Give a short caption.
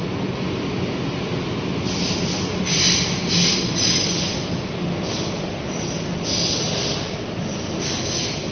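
MTR K-stock metro train running, heard from inside the carriage.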